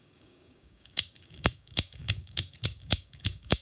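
A mini out-the-front (OTF) automatic keychain knife firing its blade out and back again and again: about nine sharp snaps, roughly three a second, starting about a second in.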